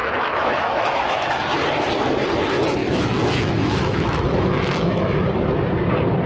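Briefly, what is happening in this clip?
Eurofighter Typhoon's twin jet engines heard through aerobatic manoeuvres.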